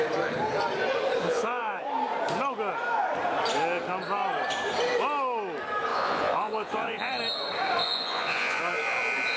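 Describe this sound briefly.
Basketball game in a gym hall: crowd chatter and shouts.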